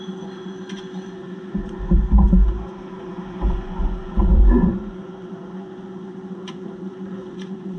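A steady low mechanical hum, with a few loud low rumbles about one and a half to four and a half seconds in, like wind buffeting the microphone.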